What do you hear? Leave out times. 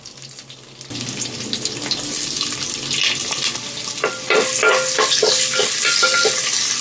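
Hot oil sizzling in a clay cooking pot as ingredients fry, with a spoon clacking and scraping against the pot while stirring.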